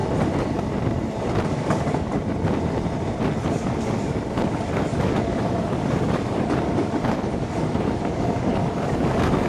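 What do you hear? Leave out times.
High Speed Train (class 43 HST set) running at speed, heard from outside a passenger coach window: steady rumble of the wheels on the rails with wind rushing over the microphone.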